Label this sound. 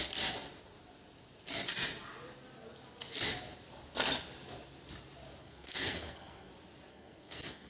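beans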